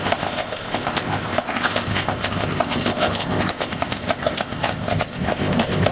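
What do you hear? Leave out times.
Hooves of a pair of heavy draught horses clip-clopping on the road as they pull a loaded wagon, a steady run of sharp hoof strikes.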